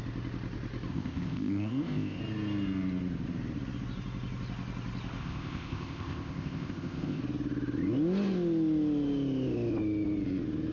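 Benelli 600i's inline-four engine running while riding, revving up sharply twice, about one and a half and eight seconds in, each time falling back more slowly, then climbing gently again near the end.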